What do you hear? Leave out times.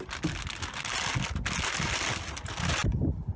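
Foil wrap and packing paper crinkling and rustling as a new water pump is unpacked from its cardboard box by hand, with a few short rustles and taps early on.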